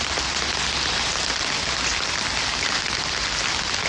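Steady rain: a continuous hiss of falling rain with many sharp, close raindrop hits scattered through it.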